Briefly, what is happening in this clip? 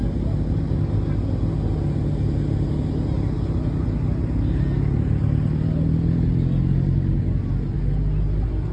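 Low, steady rumble of car engines idling, with a crowd of people talking over it.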